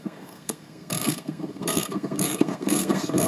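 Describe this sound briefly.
Hand ratchet with a socket on a long extension, clicking as the self-threading mounting bolts in the base of a Trane compressor are run down. A few separate clicks and knocks come first.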